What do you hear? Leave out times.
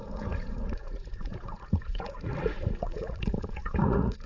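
Water sloshing and gurgling, with irregular splashes throughout.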